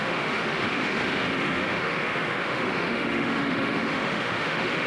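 Steady, even rushing noise with a faint low hum underneath and no distinct events.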